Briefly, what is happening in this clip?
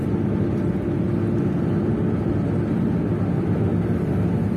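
Intercity bus engine and road noise droning steadily, heard from inside the cabin at highway speed.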